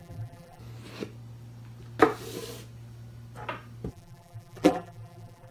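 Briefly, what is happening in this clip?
Hands handling packaging and boxes: a handful of short knocks and taps.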